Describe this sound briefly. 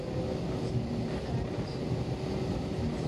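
Cabin noise of an Airbus A320-232 rolling slowly on the ground: a steady rumble from its IAE V2500 engines at low taxi power and the wheels on the pavement.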